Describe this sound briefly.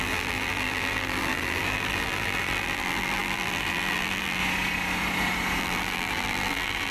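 Diesel engine of a worn JCB JS200SC crawler excavator running steadily under load as the machine climbs onto a lowbed trailer, with a growling hydraulic pump.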